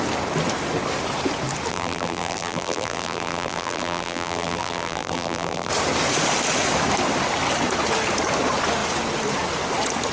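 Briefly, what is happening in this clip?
Sea water lapping and washing against shoreline rocks.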